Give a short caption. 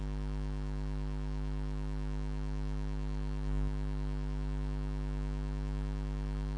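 Steady low electrical hum, like mains buzz, with many overtones and no change in pitch or level throughout.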